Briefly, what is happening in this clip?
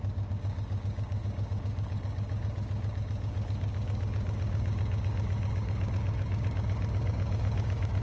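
Beko front-loading washing machine on a high-speed spin with an unbalanced load: a loud, steady deep hum from the drum and motor that pulses rapidly, with a faint high motor whine creeping slowly up in pitch.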